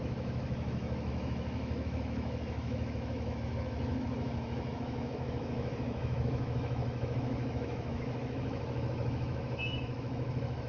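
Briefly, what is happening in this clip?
Bus engine running steadily, heard from inside the cabin as a low hum with road noise.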